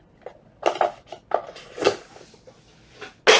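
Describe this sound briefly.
Handling noises from a cardboard trading-card box being opened and a clear plastic card case being lifted out of it: scattered rustles, scrapes and light clicks.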